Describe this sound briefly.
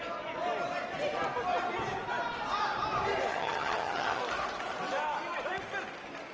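Several voices calling out over one another in a large, echoing sports hall, from spectators and corner men during a sanshou bout. A few dull thuds of strikes land among the voices.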